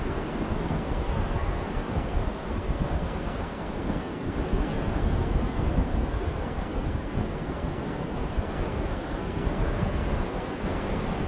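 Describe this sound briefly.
Gulf of Mexico surf breaking and washing up a sand beach in a steady wash, with wind buffeting the microphone in a gusty low rumble.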